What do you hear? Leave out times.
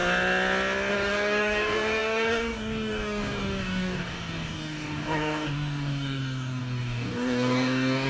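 Yamaha MT-09's three-cylinder engine heard from the rider's seat while riding, its pitch climbing and dropping repeatedly with throttle and gear changes, over a steady rush of wind noise.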